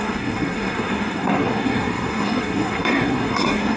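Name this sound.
glass bowl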